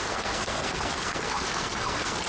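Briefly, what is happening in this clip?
Steady hiss like rain falling on a surface, with faint scattered ticks.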